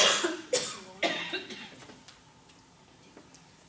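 A woman coughing three times in quick succession into her hand, the first cough the loudest, close to a clip-on microphone.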